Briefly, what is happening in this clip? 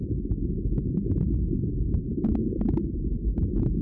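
Underwater reef ambience.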